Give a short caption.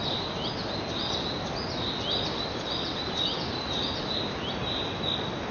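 Forest birdsong.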